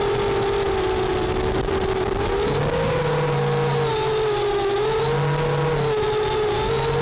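FPV quadcopter's motors whining in forward flight, the pitch rising and falling gently with the throttle, over a steady hiss.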